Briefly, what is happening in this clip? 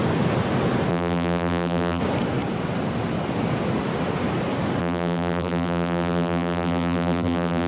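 The Mistaya River's white water rushing through the narrow rock gorge of Mistaya Canyon, a loud, steady, unbroken rush.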